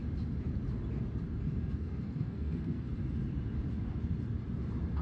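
Freight train's container flatcars rolling past, a steady low rumble of wheels on the rails.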